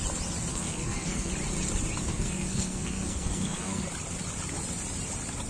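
Outdoor rural ambience: a steady high hiss over a low, gusty wind rumble on the microphone.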